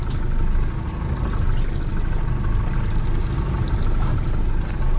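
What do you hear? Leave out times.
Fishing boat running under way: a steady engine drone with water rushing past the hull.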